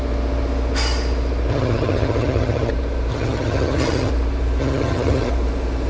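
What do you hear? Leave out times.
JCB Hydradig 110W wheeled excavator's diesel engine running steadily, heard from inside the cab.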